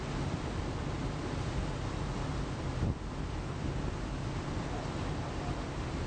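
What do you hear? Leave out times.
Steady wind buffeting the microphone over the rush of churning wake water, with a low rumble from the ferry's engines underneath.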